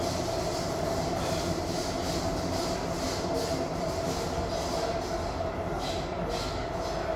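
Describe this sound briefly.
Interior of an SMRT C751B metro train car running at speed through a tunnel: a steady rumble of the wheels and car with a constant whine underneath.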